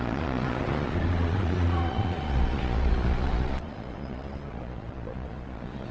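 A car driving through a street intersection with tram tracks: steady road and tyre noise with a low rumble. It cuts off abruptly about three and a half seconds in, leaving quieter city street background.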